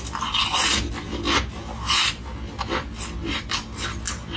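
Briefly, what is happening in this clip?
Close-up biting and crunching of a block of frozen coloured ice, chewed with the mouth. The crunches come in irregular clusters of sharp cracks, with quieter chewing between them.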